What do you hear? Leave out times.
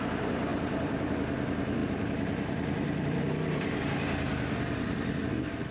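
Yamaha MT-10 crossplane inline-four engine and exhaust under way, with wind noise.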